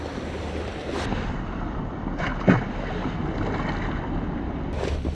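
Wind buffeting the microphone over the steady wash of sea surf, with a single sharp knock about two seconds in.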